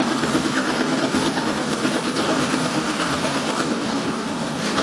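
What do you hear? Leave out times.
Motorised large-scale (LGB) model tram running along the track: a continuous mechanical whir from its small electric motor and gearing, together with the wheels running on the rails.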